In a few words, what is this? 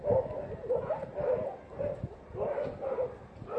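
dog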